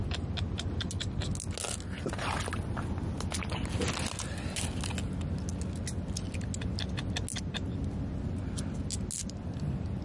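Oyster shells and small stones clicking, crunching and scraping against each other as a hand sifts through them in shallow water, with irregular sharp clicks scattered throughout.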